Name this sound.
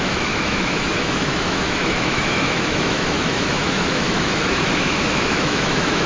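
frog, waterfall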